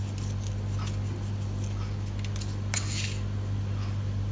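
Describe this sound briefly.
Steady low hum from a kitchen appliance, with a few light clicks and taps as pastry utensils and a bowl are handled and seeds are sprinkled.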